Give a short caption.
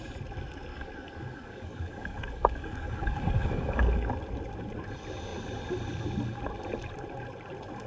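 Underwater ambience through a camera housing.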